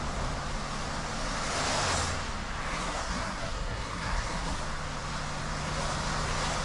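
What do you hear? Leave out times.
Renault refuse truck's diesel engine running while driving, heard from inside the cab, with steady tyre noise on a wet road.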